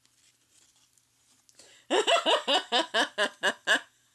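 A woman laughing in a quick run of about ten short, loud 'ha' bursts, each falling in pitch, starting about two seconds in after a silent pause.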